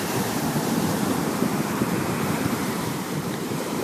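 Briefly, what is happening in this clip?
Surf breaking on the shore, a steady rushing noise, with wind buffeting the microphone.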